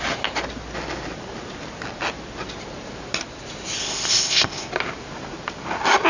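O-Pee-Chee hockey trading cards being handled by hand: cards sliding and rubbing against each other with a few light ticks, a longer swish about three and a half seconds in and a louder rustle about five and a half seconds in as a card is turned over.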